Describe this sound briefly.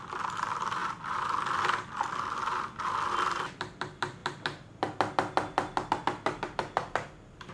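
Typing on an Asus ROG Strix Flare mechanical keyboard with linear Cherry MX Red switches and a plastic body with no metal plate: fast, continuous keystroke clatter, broken by two short pauses.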